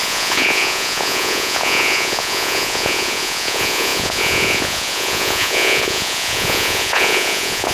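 Soft footsteps on a dirt path, a few scattered steps mostly in the second half, over faint outdoor ambience with short high chirps every second or so.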